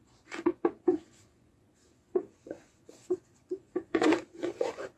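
Crunchy potato snack sticks being chewed close to the microphone: a series of short crunches, a few at first, then a quicker run with the loudest a little past four seconds in.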